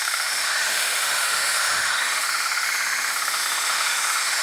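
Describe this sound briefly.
A tin candle-powered pop-pop boat running: its boiler makes a steady popping rattle as it pulses water in and out of its exhaust tubes and drives the boat along.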